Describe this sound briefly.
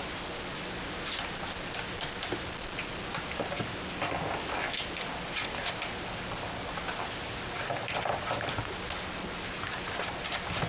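Irregular light plastic clicks and taps from kittens batting a ball around a plastic circular ball-track cat toy, with paws scuffing on the toy and the plastic-covered floor. The clicks come in scattered clusters.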